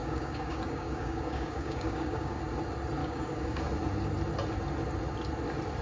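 Steady low hum of an induction cooktop running under a pot of stew as it is stirred with a spoon, with a few faint knocks of the spoon against the pot.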